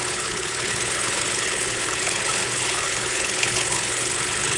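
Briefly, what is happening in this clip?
Industrial coverstitch machine (galoneira) running steadily at sewing speed, stitching elastic binding onto fabric through a binder attachment.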